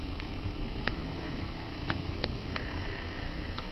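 Paddling a small boat: irregular light clicks and taps of the paddle and water against the hull, about six in four seconds, over a steady low hum.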